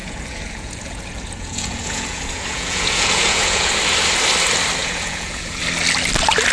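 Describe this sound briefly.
Small sea waves washing and splashing over a shallow, seaweed-covered rock flat, with low wind rumble on the microphone.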